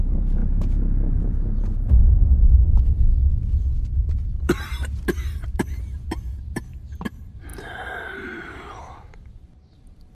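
A low rumble over the first few seconds, then a person coughing: a quick run of short coughs, then one longer cough near the end.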